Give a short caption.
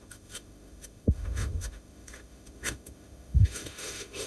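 Paper handling: photocards and pages of a glossy photobook rustling, sliding and tapping, with scattered soft knocks against a wooden tabletop.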